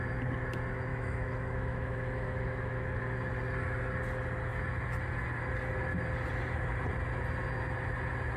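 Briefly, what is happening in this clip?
Steady drone of a model EMD diesel locomotive consist's engine sound as the train works downgrade: a constant hum with a few steady tones that does not rise or fall.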